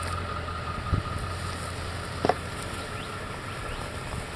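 Ford F250 engine idling steadily, with two short knocks about one and two and a half seconds in.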